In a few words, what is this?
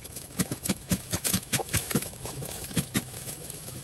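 rustling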